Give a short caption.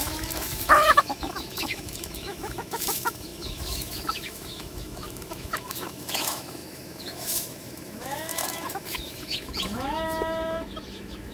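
Flock of chickens clucking as they feed.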